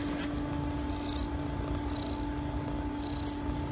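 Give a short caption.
Mother cat purring steadily.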